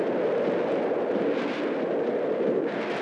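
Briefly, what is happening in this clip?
Steam-hauled express mail train running at speed: a loud, steady rushing roar, broken by a few sharp cracks.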